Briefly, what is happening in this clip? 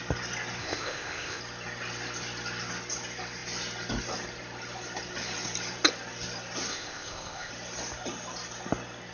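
Aquarium water running steadily, like a filter's outflow trickling into the tank, over a faint steady hum. Scattered sharp little ticks come through it.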